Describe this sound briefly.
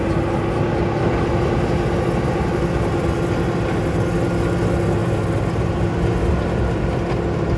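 Caterpillar crawler bulldozer's diesel engine running under load as the dozer pushes earth.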